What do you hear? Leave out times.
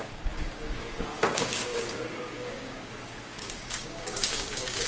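Hands handling a trading-card hobby box and its foil-wrapped card packs: scattered crinkles and rustles.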